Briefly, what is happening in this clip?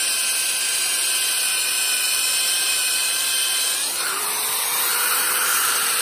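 Handheld wet diamond core drill running with water feed, its 3/4-inch core bit grinding down into concrete around a steel wedge anchor. The motor whines steadily, its pitch lifting briefly several times as the bit cuts.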